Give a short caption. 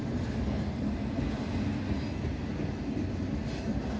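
Freight train of autorack cars rolling past: a steady rumble of steel wheels on the rails, with a few faint clicks over the rail joints.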